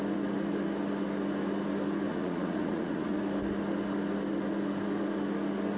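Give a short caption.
Steady mechanical hum from a running motor or appliance, even in level throughout.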